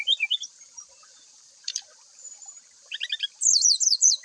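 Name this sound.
flycatcher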